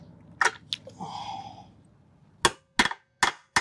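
Hammer blows peening on a seized, corroded bolt gripped in locking pliers on an outboard motor's lower unit, to shock it loose. Two light clicks come first, then four sharp metallic strikes about 0.4 s apart in the second half.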